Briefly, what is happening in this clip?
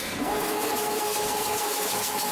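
Chain-link fence weaving machine running, its motor making a steady whine over mechanical noise.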